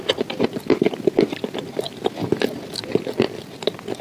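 Close-miked chewing of milk-dipped waffle: an irregular run of wet mouth clicks and small crunches, the loudest in the first second and a half.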